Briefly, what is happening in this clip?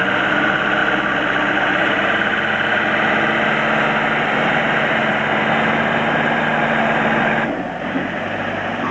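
Backhoe loader's diesel engine running as it works earth with its front bucket.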